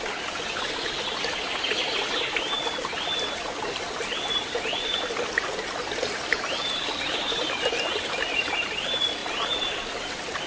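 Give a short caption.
Steady rain, an even hiss of falling water.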